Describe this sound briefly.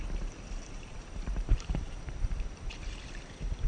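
Kayak paddling: the paddle blades dipping and splashing in the water stroke after stroke, with several sharp knocks on the kayak hull, over a steady low rumble.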